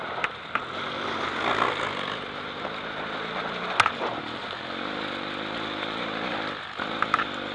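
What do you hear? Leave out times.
BMW F800GS parallel-twin engine running hard as the bike is ridden over a rough dirt trail, with frequent sharp knocks and rattles from the bumpy ground.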